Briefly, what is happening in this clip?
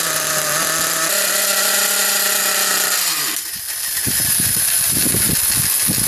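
The nitro glow engine of an HPI Trophy 4.6 truggy idles steadily.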